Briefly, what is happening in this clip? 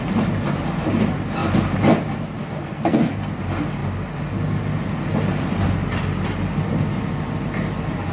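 Hidromek backhoe loader's diesel engine running steadily.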